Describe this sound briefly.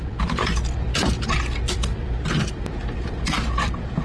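Hand tools and plastic parts clicking, knocking and clattering as a Keurig coffee machine is dismantled, over a steady low hum.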